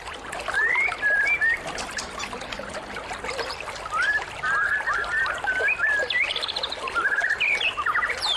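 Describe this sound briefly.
A mix of small songbirds singing: rapid trills, chirps and short whistled phrases, one after another, over a steady rush of running water.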